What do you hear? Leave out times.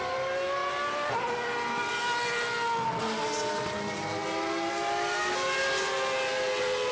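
High-revving Ferrari racing car engines, Formula 1 cars among them, running hard on track. The engine pitch rises and falls as the cars accelerate, shift gears and pass.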